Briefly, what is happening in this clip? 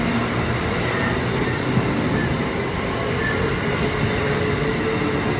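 Amtrak Amfleet passenger coaches rolling slowly past on the rails: a steady wheel-and-rail rumble, with a thin steady high tone over it and a few faint clicks.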